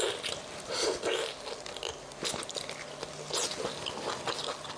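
Close-miked eating sounds of beef bone marrow: sucking and biting at the end of a marrow bone, then chewing with wet clicks and lip smacks.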